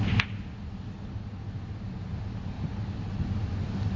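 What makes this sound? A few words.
snooker balls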